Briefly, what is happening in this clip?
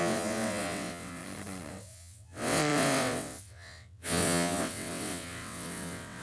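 A person making drawn-out straining grunts and fart-like noises with their mouth, voicing a toy doll on the potty; about five long noises with short pauses between them.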